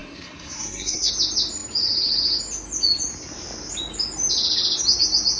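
Small birds chirping in quick, high, repeated trills, coming through a television's speakers from a garden bird video, in several bursts from about half a second in.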